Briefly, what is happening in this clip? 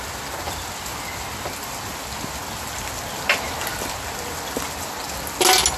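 Scattered light clicks and taps of scooter parts and hand tools being handled during reassembly.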